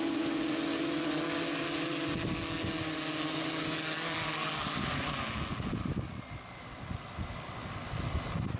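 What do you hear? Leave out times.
Quadcopter's electric motors and propellers whining steadily in flight, the pitch wavering a little.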